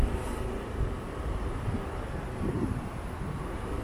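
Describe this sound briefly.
City street traffic: cars passing along the road, with a steady low rumble.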